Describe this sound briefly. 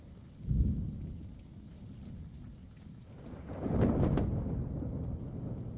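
Thunder in a hurricane's electrical storm.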